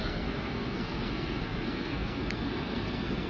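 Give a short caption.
Steady flight-deck noise of a Boeing 767 airliner descending on approach: an even rush of airflow and engine noise, mostly low.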